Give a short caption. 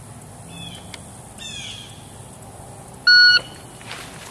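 A shot timer gives one loud start beep.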